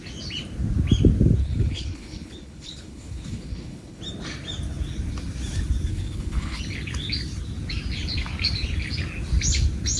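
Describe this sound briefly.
Small birds chirping and calling over and over, short high chirps scattered throughout.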